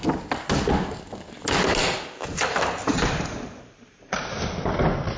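Toy packaging being handled: clear plastic wrapping crinkling and a cardboard box knocking, with scattered thuds and the loudest rustle about a second in.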